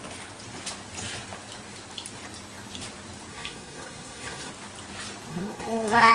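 Siamese cat giving one long, low warning yowl that rises and then falls in pitch, late in the stretch, hostile to the Labrador puppy beside it. Before it, faint light clicks and scuffles of the puppy moving on the leather sofa.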